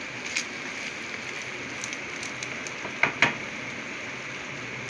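Tandoori chicken pieces frying in butter and oil in a pan, a steady sizzle with scattered crackles, in the last few minutes of frying. Two sharp clicks a little after three seconds in.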